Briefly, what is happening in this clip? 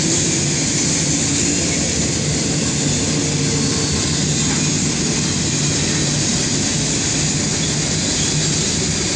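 Freight train cars rolling past in a steady rumble of wheels on rail, without a break.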